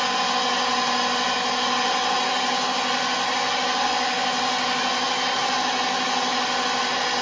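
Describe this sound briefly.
Ridgid power pipe-threading machine running, its motor and spinning chuck giving a steady hum while the die head cuts threads on rigid conduit.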